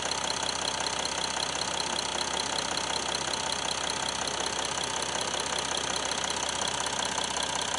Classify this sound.
Sound effects > Vehicles